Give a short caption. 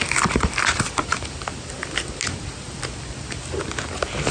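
Thin plastic tray mold crinkling and crackling as blocks of soft modelling clay are peeled and popped out of it by hand, in irregular spells of crackles with quieter pauses between.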